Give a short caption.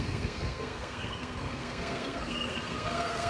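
A Sri Lanka Railways Class M10-A diesel locomotive passing close by.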